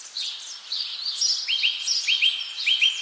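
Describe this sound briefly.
Several songbirds singing at once: overlapping high chirps, trills and short repeated phrases.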